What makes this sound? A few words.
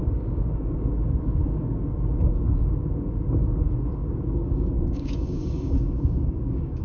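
car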